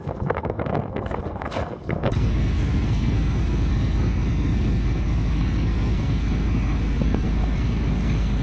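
Irregular cracking and knocking as a container ship's bow grinds into a collapsed steel pier walkway. About two seconds in, this gives way suddenly to steady wind buffeting the microphone, a heavy low rumble.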